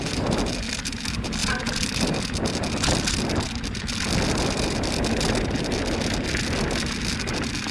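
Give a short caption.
Bicycle riding along a cleared dirt trail: tyres crackling and rattling over the ground with a dense run of small clicks, and wind buffeting the microphone.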